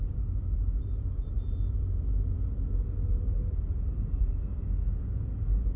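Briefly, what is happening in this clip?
A Volkswagen Polo GT driving, heard from inside the cabin: a steady low rumble of engine and road noise.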